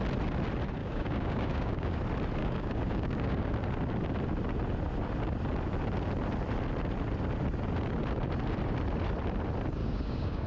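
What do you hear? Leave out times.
Wind rushing over the microphone while riding a Honda CB500X, with the motorcycle's engine running underneath. A steady, unbroken rush.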